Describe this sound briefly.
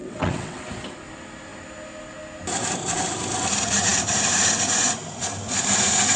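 Tool cutting into a spinning wood blank on a lathe, a rough shearing noise as shavings fly off.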